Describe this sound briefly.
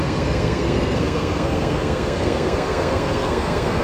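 Mercedes-Benz coach's diesel engine running steadily as the bus pulls away and turns.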